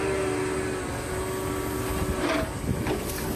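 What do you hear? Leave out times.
Grapple material handler's engine and hydraulics running, its whine rising and falling in pitch as the boom swings while loading scrap steel into a truck body. A couple of sharp metal clanks come through.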